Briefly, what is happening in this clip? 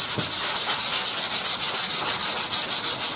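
Sandpaper on a rubber hand block scrubbed back and forth over primer surfacer on a car panel: continuous stroke-by-stroke scratching, broken by a few short pauses. This is block sanding to cut the remaining guide coat out of the low spots.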